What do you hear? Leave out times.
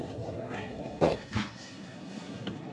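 A car driving on a mountain road, heard from inside: a steady low road-and-engine rumble with three sharp knocks from bumps.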